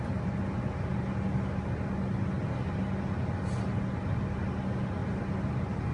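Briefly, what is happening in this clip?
Steady low hum and hiss from a stovetop heating a pot of water under a stainless steel bowl.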